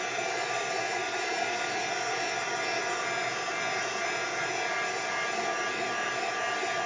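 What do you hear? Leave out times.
Handheld craft heat tool blowing steadily to dry wet watercolour paint: a rush of air with a constant motor whine.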